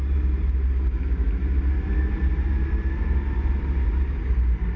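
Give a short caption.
ATV engine running as the quad rides a gravel trail, its pitch rising and falling with the throttle, over a heavy steady low rumble.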